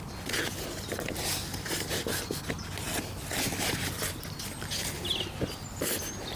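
A lightweight folding camping chair being handled: faint scattered clicks, taps and rustling, with one louder knock about five and a half seconds in.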